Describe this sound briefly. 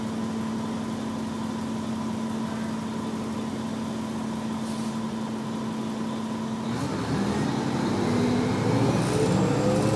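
Detroit Diesel Series 50 engine of a 1996 New Flyer D40LF city bus, heard from inside the cabin. It idles steadily.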